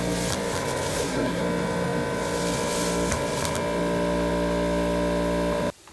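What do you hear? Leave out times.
Steady electric-motor hum, as of the air compressor that feeds the engine cleaning gun.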